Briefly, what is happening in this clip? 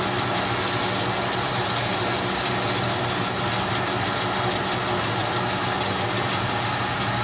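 Delta bandsaw's motor running steadily with a low hum while a wooden hatchet handle is fed through the blade.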